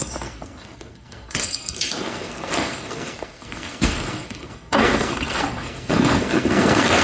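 Sacks of sand being handled and set down: a sharp knock about 1.3 s in, then from about 5 s a loud stretch of rustling and crunching plastic sacks with thumps and clinks.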